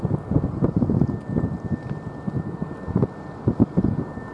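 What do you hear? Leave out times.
Gusty wind buffeting the microphone in irregular low blasts. A faint, high steady tone sounds on and off through the first two thirds.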